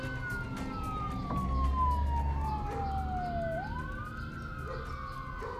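Emergency vehicle siren wailing. Each wail rises quickly and falls slowly over a few seconds, and two wails overlap out of step, over a low traffic rumble.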